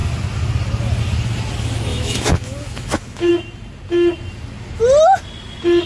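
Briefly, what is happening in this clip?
A car horn sounds in four short beeps, in two quick pairs, over the steady low rumble of a car and the traffic around it. Voices are heard later on.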